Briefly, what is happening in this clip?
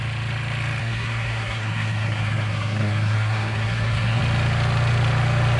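Yamaha Kodiak 450 ATV's single-cylinder four-stroke engine running under load while plowing snow.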